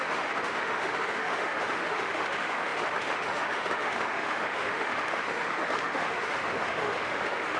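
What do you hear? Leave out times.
Audience applauding: dense, steady clapping with no letup.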